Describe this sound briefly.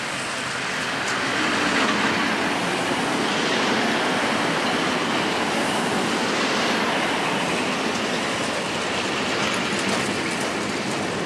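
Freight train of open coal wagons behind an ET41 electric locomotive rolling past close by, its wheels clattering over the rail joints as it slows to a stop.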